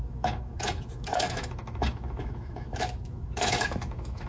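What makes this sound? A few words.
lead mold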